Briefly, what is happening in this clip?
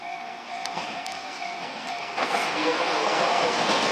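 Electric commuter train running into a station and slowing to a stop.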